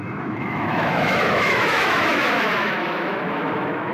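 Jet aircraft flying past overhead: the sound swells to a peak in the middle and fades, its whine falling in pitch as they pass.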